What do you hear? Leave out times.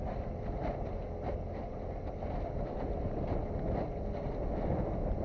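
Heavy wind buffeting the microphone as a small boat runs across choppy river water, with a faint steady hum from the boat's motor underneath.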